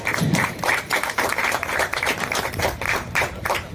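A small crowd clapping their hands, many quick claps overlapping into applause.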